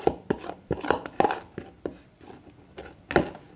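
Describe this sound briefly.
A spoon scraping and knocking against a plastic bowl while stirring glue and liquid-detergent activator into slime: irregular taps and scrapes.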